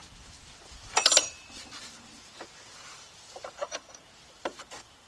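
Metal clinks and knocks from a battery hold-down clamp and its bolt being worked into place beside a car battery: a loud, briefly ringing clank about a second in, then a few lighter taps and knocks near the end.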